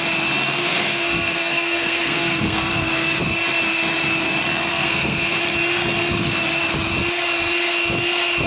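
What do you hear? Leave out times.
Electric hand mixer switching on and running steadily, with a constant hum and a high whine, its twin beaters whipping thick mascarpone cream in a plastic bowl. Irregular low knocks sound through it.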